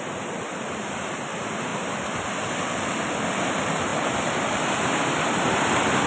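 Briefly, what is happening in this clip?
Water rushing over rocks in a small waterfall on a rocky stream.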